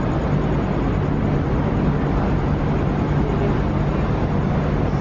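MSC Armonia cruise ship's thrusters and machinery running as the ship pushes off the pier: a steady low hum under a constant rushing wash.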